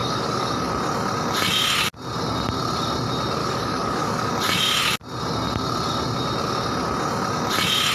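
Tracked surface rock-drill rig drilling a blasthole in quarry rock, engine and drill running steadily with a steady whine. A short hiss comes about every three seconds, and the sound cuts out abruptly three times.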